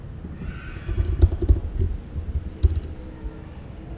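Typing on a computer keyboard: after a quiet first second, a quick run of keystrokes, then a few scattered taps.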